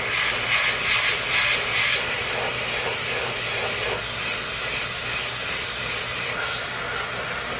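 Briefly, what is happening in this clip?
Airbrush spraying paint: a steady hiss of air and paint.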